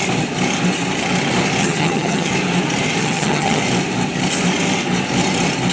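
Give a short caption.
Small engine of a portable concrete mixer running steadily as the drum turns.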